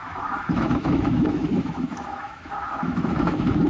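Hydronic heating zone's purge hose gushing a mix of water and air into a partly filled bucket as trapped air is purged from the zone. The rush starts about a second in, dips briefly midway, then surges again.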